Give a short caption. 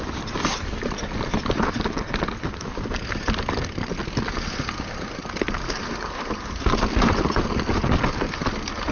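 Giant Reign full-suspension mountain bike ridden over rocky dirt singletrack: tyres crunching on dirt and stones, with many clicks and rattles from the bike over the bumps and a low rumble underneath.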